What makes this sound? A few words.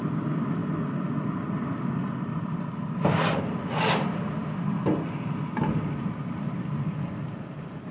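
grill lid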